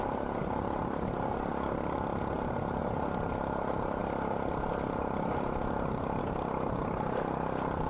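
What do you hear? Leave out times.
Steady road drone of a mountain bike being ridden.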